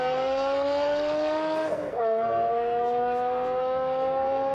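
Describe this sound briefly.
BMW M5 E60's 5.0-litre V10 accelerating hard as the car pulls away.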